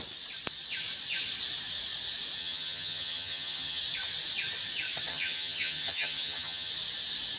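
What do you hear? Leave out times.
A steady, high-pitched insect drone in outdoor ambience, with many short chirps that each fall quickly in pitch.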